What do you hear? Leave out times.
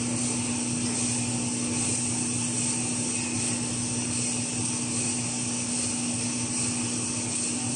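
Kitchen towel paper rewinding and log-saw machinery running steadily, a constant hum under a high hiss.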